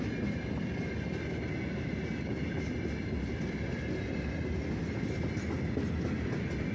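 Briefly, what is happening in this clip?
Freight train of open gondola wagons rolling past at close range: a steady rumble of wheels on rail with clickety-clack over the rail joints and a steady high-pitched wheel ring.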